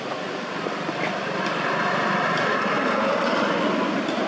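A vehicle passing by: a steady rushing noise that swells to a peak about three seconds in and then fades.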